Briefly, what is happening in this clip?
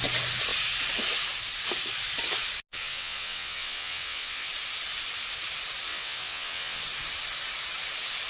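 Raw chicken pieces frying in hot oil in a steel kadai, sizzling steadily, with a long metal spatula scraping and knocking against the pan as they are stirred.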